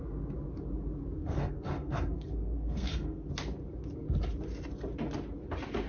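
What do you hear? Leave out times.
Irregular short scrapes and ticks of a steel awl point and thin laser-cut veg-tan leather pieces against a plastic cutting mat, as the cut-out bits are pushed and picked out of the leather.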